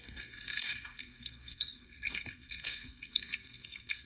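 Half a lemon being juiced into a sauce: faint wet squishing and dripping, with a sharp click a little under three seconds in.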